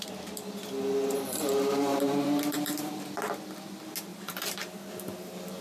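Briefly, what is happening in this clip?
Plastic housing of a small hot air gun being closed up and screwed together: irregular sharp clicks and taps of the plastic shell and a screwdriver.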